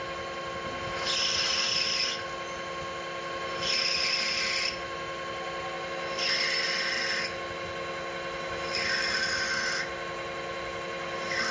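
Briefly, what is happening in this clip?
CNC lathe cutting bronze bar stock on a G71 roughing cycle.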